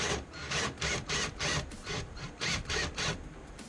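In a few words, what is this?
hole saw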